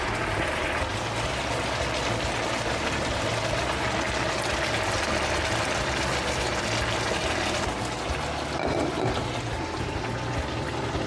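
Food frying in a pan, a steady sizzling hiss. Two short pitched sounds come close together about eight and a half seconds in.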